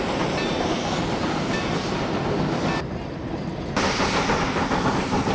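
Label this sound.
steam locomotive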